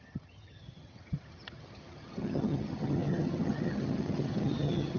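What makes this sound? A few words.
birds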